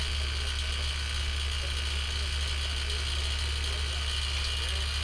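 Air-conditioning condensing unit running during a refrigerant pump-down: the compressor's steady low hum with fan and airflow noise, pulling the suction side toward zero. It cuts off abruptly at the very end.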